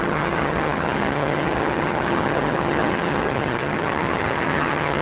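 Boeing 777-200ER's twin Pratt & Whitney PW4000 turbofans at high thrust as the airliner begins its takeoff roll, heard from behind: a steady jet roar with a low hum running through it.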